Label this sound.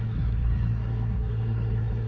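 excavator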